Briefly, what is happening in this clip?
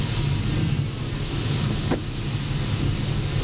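Steady rush of airflow over a glider's closed canopy, heard from inside the cockpit on final approach, with a deep rumble of wind buffeting.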